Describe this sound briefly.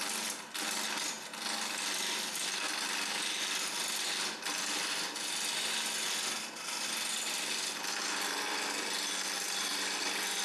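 Record Power wood lathe spinning a squarish wooden blank while a hand-held turning tool makes the first roughing cut into it: a continuous rough scraping of tool on wood over a faint steady motor hum, broken now and then by short drops.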